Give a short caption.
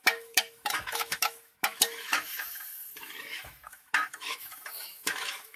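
A long metal ladle stirring chunks of beef and tomato in a large aluminium cooking pot, clanking and scraping against the pot in quick repeated strikes.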